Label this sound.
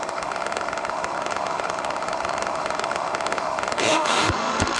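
chainsaw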